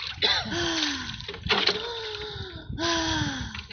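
Choppy seawater splashing and sloshing against a small fishing boat, with a low rumble underneath. Three short falling tones, like a voice, sound over it at about half a second, two seconds and three seconds in.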